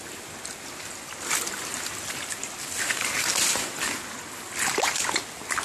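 Water sloshing and splashing in a shallow stream, in a few short scattered bursts. The sharpest splash comes about three and a half seconds in, and a small cluster follows over the next second or two.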